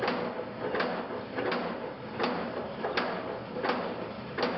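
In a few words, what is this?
power hammer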